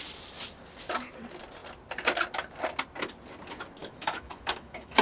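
Hard plastic parts of a G.I. Joe Defiant shuttle playset clicking and knocking as the toy shuttle is handled and set onto its booster: a run of irregular sharp clicks, thickest in the second half.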